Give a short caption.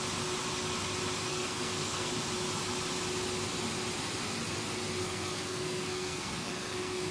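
Steady running noise of a PVC profile extrusion line.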